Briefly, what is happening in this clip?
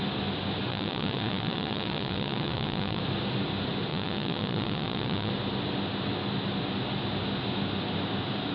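Steady hum and hiss of rooftop air-conditioning units running, an even drone with no breaks.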